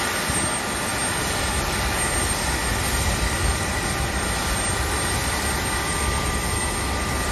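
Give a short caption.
Steady high whine over an even hiss from a parked Embraer E170 jet airliner at the gate, typical of its auxiliary power unit running.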